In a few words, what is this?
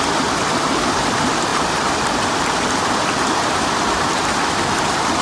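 stream water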